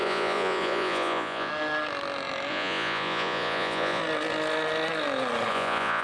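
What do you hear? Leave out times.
Small two-stroke nitro (glow-fuel) engine of a radio-controlled model boat running at high revs. Its high-pitched note wavers and dips as the boat turns.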